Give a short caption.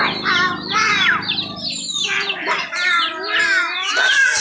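Many small birds chirping and calling at once, a dense chorus of quick falling and warbling whistles.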